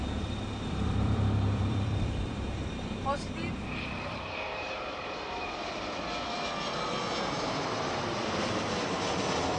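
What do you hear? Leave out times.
Boeing 717 taking off, heard from the cockpit.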